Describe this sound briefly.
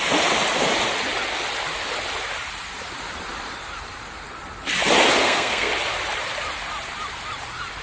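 Ocean surf: waves washing onto a beach.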